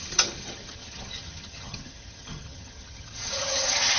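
A spatula scrapes and stirs fried onions in a metal kadai. About three and a half seconds in, a loud sizzle starts as a spice paste mixed with water is poured into the hot oil.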